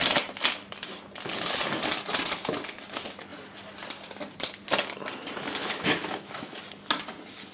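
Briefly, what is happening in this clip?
Clear plastic packaging bag crinkling and rustling as it is opened and handled, with scattered sharp crackles and clicks.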